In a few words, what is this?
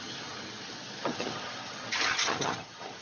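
water splashing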